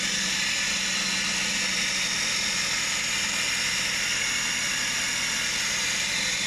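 Suzuki K6A 660cc three-cylinder engine idling steadily, with the newly fitted serpentine belt turning the alternator, water pump and air-conditioning compressor pulleys, heard up close in the engine bay.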